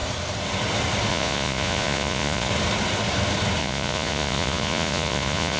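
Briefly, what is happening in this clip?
Tractor engines idling steadily in a low hum.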